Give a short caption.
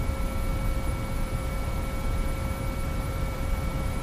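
Binaural-beat track of pure sine-wave tones: several steady pitches held unchanged over a constant bed of white-noise hiss.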